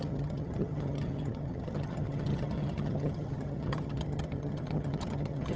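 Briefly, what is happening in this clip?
Steady low rumble of wind and a motor vehicle heard from inside the car, with scattered taps of raindrops hitting the vehicle.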